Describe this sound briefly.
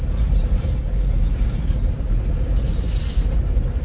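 Steady low road and engine rumble inside the cabin of a moving SUV.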